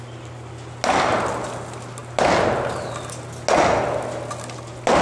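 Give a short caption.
Sledgehammer blows on a silo wall: about ten heavy strikes, in groups of two or three, each ringing out after the hit.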